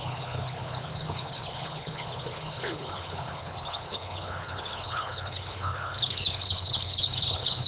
Soundscapes > Nature
Birds in Maple Grove
Tascam DR-60 RodeNTG3
birdsong, nature, field-recording